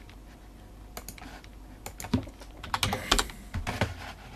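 Computer keyboard keys and mouse buttons clicking, a scatter of light, irregular clicks with a few close together near the middle.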